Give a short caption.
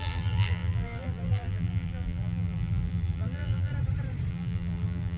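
Vehicle engines running with a steady low rumble. After an abrupt cut, street traffic sound takes over.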